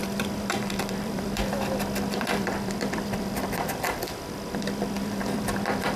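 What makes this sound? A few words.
phone housing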